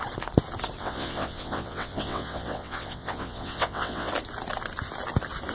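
Wheaten terrier mother licking and nuzzling her newborn puppy: soft, irregular licking and rustling with a few small clicks.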